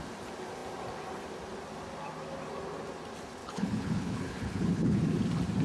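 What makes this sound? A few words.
wind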